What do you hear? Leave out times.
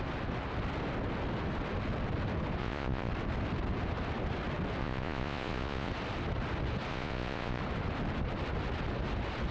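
Steady, loud wind noise buffeting a motorcycle-mounted camera's microphone at road speed, mixed with the running of the Yamaha XT600E's single-cylinder engine at a steady cruise.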